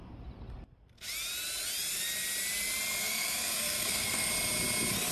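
RIDGID 18V cordless drill boring a hole through plywood with a spade bit. About a second in, the motor whine rises as it spins up, then runs steadily.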